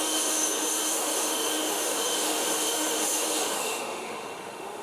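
Handheld electric air blower blowing dust off an electric power-steering motor's armature: a steady motor whine over rushing air. It is switched off about three and a half seconds in, its pitch falling as it winds down.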